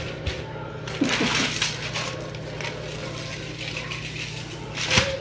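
Dry spice rub being shaken onto a rack of ribs and worked in by a gloved hand, with the aluminium foil underneath crinkling: irregular scratchy rustling that swells twice, with a sharp click about five seconds in.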